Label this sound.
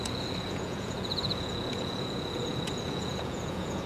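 insect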